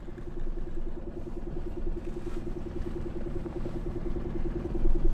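A small engine idling steadily, its hum pulsing evenly about ten times a second over a low rumble.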